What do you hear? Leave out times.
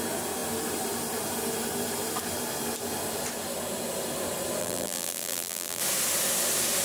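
Gas burner under a black steel wok, running with a steady rushing noise.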